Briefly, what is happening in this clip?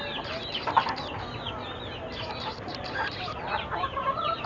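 A flock of chickens clucking and calling, many short overlapping calls.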